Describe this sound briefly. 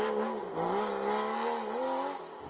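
Several historic rally cars, among them an air-cooled flat-six Porsche 911 and a Ford Escort Mk2, driven flat out one after another on a gravel stage. Engines rev up hard and drop at each gear change as the cars pass, with gravel and tyre noise under them.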